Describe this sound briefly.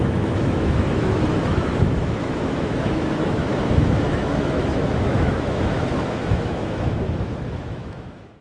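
Waves breaking and surging water, with wind buffeting the microphone.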